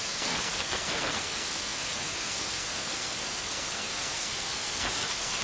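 Loud, steady static hiss with no speech in it, breaking off abruptly at the end: a corrupted, faulty audio track rather than any sound in the room.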